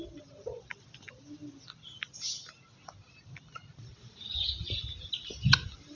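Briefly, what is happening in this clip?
Birds chirping, with chickens clucking now and then and scattered light clicks.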